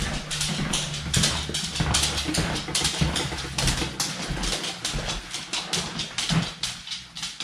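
Tin of Old Bay seasoning shaken over a pan of food: a run of quick rattling taps, several a second, that grows fainter near the end.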